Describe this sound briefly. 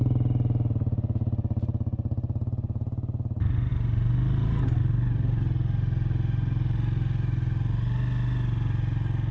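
Motorcycle engine running as the bike climbs a rough dirt track.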